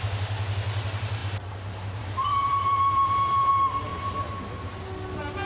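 Steam hissing from the Flying Scotsman, an LNER A3 Pacific steam locomotive. Then a single steam whistle blast, one steady high note held for about a second and a half. Near the end a second, lower and fuller-toned whistle starts.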